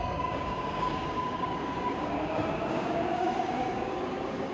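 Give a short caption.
New York City subway train running through the station: whining electric traction motors giving wavering tones, over a steady rumble of wheels and track.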